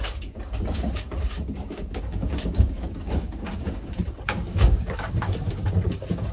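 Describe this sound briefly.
Domestic pigeons cooing in a loft, with frequent short clicks and rustles.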